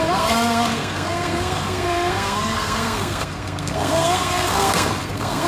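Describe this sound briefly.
A chainsaw runs up in the tree.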